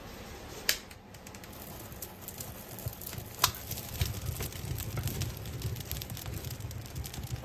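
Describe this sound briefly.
Kindling fire in an open wood stove catching and crackling, with scattered sharp pops and snaps over a low rustle of flame as sticks are pushed into it.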